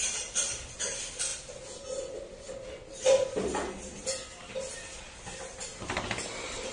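Irregular light clicks and clinks, with one louder knock about three seconds in.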